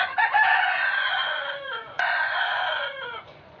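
A rooster crowing loudly twice, each long call ending in a falling note, with a sharp click between the two crows.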